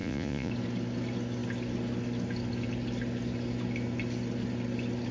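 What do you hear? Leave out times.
Steady electric hum of an aquarium pump with water bubbling and trickling over it.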